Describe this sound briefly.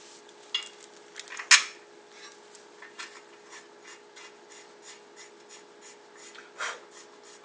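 Irregular metal clinks, knocks and scrapes as a steel brake caliper mounting bracket and its bolts are handled and fitted against the brake rotor and steering knuckle.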